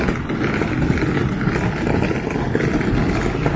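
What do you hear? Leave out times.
Hard-shell rolling suitcase's small wheels rumbling continuously over rough asphalt.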